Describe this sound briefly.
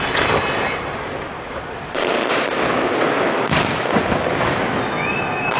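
Fireworks display.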